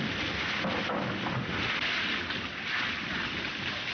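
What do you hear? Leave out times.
Heavy rain pouring steadily, with water falling down a wall and splashing.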